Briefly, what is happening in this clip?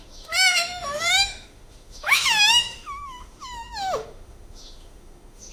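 Indian ringneck parakeet vocalizing: three loud, high, drawn-out calls whose pitch slides up and down.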